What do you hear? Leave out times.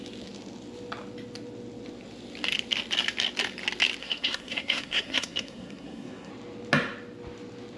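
Kitchen cooking sounds over a steady hum.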